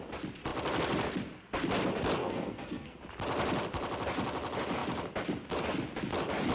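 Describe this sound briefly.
Sustained small-arms fire: many rifle shots overlapping in rapid, uneven succession, with bursts of automatic fire.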